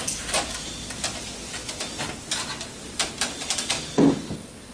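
Cats' claws scratching and clicking on a window screen as they climb it, a run of small scrapes and ticks, with one heavier thump about four seconds in.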